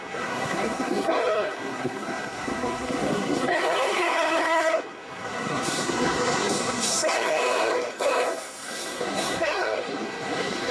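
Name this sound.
freight train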